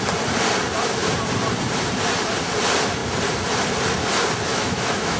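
Whitewater rushing loudly and steadily through a river rapid, heard close up as a continuous churning hiss with no pauses.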